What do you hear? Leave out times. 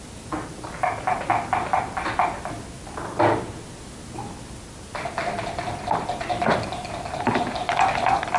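Backgammon dice rattled in a dice cup in two runs of quick clicking.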